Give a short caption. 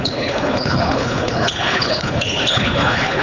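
Basketball bouncing on a hardwood gym floor during play, with voices calling out and short high squeaks, echoing in a large gym.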